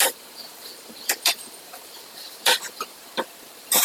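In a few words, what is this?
paint brush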